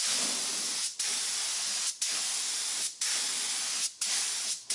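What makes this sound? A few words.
spray gun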